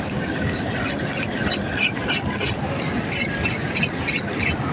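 Seawater sloshing and lapping in a steady wash, with many small irregular splashes and ticks, several a second.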